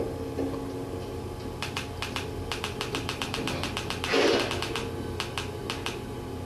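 Remote-control buttons clicking in quick repeated presses, about six half a second in two runs, stepping down a list on a satellite receiver's menu, with one brief louder rustle between the runs.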